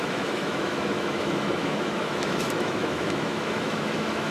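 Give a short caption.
Steady road and engine noise heard from inside a moving car's cabin.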